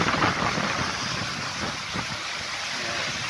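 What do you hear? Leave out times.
Small sea waves washing onto a rocky beach, with wind rumbling on the microphone.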